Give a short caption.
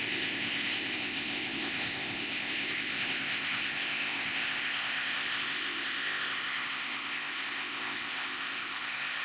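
Steel wheels of a 5-inch-gauge miniature railway passenger train rolling along the track, heard from aboard as a steady rattling noise.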